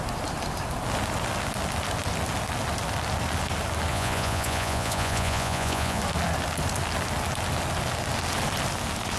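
Outdoor background noise with scattered light crackles and clicks.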